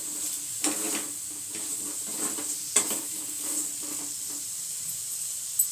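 Radish slices sizzling in hot oil in a kadhai as they stir-fry uncovered, with a spatula scraping and knocking against the pan as it stirs; the sharpest strokes come about a half and two and a half seconds in. The sound cuts out for an instant near the end.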